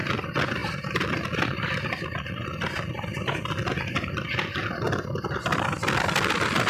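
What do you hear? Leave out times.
A freight train passing close on the next track, heard from the window of a moving express: a dense rattling rush of wagons and wheels over the rails.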